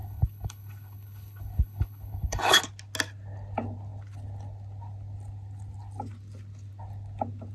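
Spoon spreading mayonnaise over burger buns on a ceramic plate: a few soft knocks, and two sharp scrapes or clinks of the spoon against the plate about three seconds in, over a steady low hum.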